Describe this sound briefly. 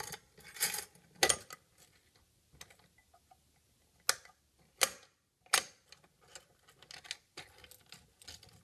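An FCI MS-2 fire alarm pull station being reset by hand: a string of metal clicks and rattles as its handle and cover are pushed back into place and latch.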